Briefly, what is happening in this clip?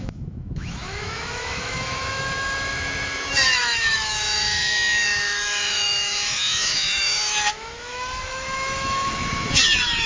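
Electric woodworking power tools working wooden table legs: a motor whine that rises in pitch as it comes up to speed several times, with abrupt changes between runs.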